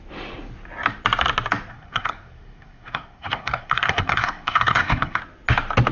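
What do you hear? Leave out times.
Computer keyboard being typed on in quick runs of keystrokes separated by short pauses.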